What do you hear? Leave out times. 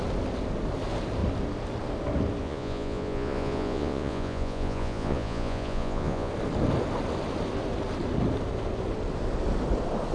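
Wind buffeting the microphone over surf and choppy water, with the outboard motors of passing center-console boats running through the waves.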